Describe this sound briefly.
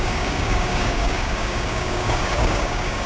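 Loud, steady rumble and hiss of subway trains in an underground station, with a few faint steady tones over the din.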